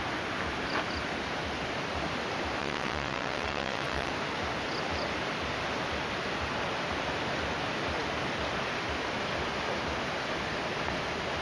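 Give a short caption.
River water rushing over rocks and small falls in a canyon: a steady, even rush, with a few faint, brief high chirps over it.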